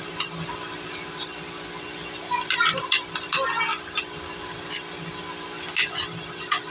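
Plastic case of a Sonoff Wi-Fi switch being handled while a Phillips screwdriver fastens its cover screw: faint small clicks and ticks, a cluster about two and a half to three and a half seconds in and a sharper click about six seconds in.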